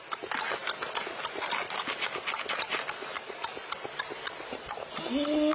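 Cooked crab being pulled apart by hand in chili sauce, with dense, wet crackling and clicking of shell and sauce. Near the end, a short hummed 'mmm' of enjoyment.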